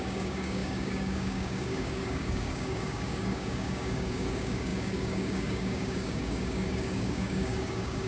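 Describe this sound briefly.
Steady hum of running machinery, a low even tone over a constant whirring noise, with no cutting or impacts.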